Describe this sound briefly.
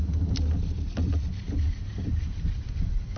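Wind buffeting the microphone in a low rumble.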